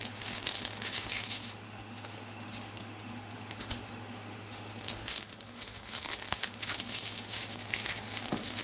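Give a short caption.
Packaging being handled and worked open by hand: ongoing crinkling and rustling with scattered small clicks and tearing sounds, over a steady low hum.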